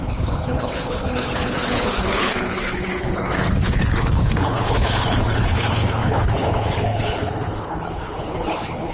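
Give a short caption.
Electric motor and propeller of an FMS P51 Mustang 800 mm RC plane running in flight, a whine whose pitch sweeps down and back up as the plane passes overhead. Wind rumbles low on the microphone.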